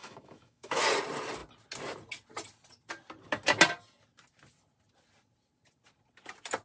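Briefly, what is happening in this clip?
Vintage Kennedy steel tool chest being handled on a workbench: scraping as it is slid across the bench top.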